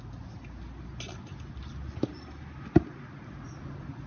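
Two sharp knocks about three-quarters of a second apart, the second louder, over a low steady rumble.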